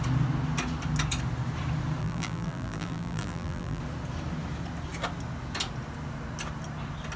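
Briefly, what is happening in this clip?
Small irregular plastic clicks and taps from hands working the headlight bulb, its connector and the housing at the back of a Honda Civic headlight.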